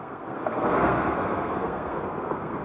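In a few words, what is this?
sea waves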